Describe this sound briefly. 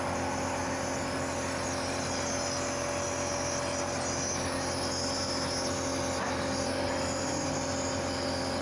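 Compressor nebulizer running steadily with an even motor hum, delivering medicine through a child's face mask for a cough.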